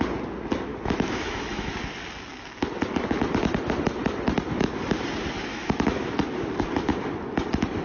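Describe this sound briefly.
Aerial fireworks in a display, bursting in rapid clusters of sharp bangs.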